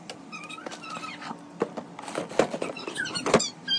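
Snack packets and a plastic storage bin being handled and set into a kitchen cabinet: scattered knocks, clicks and packaging rustle. Short, high squeaky sounds come near the end.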